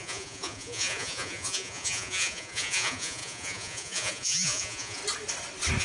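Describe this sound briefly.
Macaques eating rambutans and watermelon: scattered small clicks, cracks and rustles of fruit rind being handled and bitten.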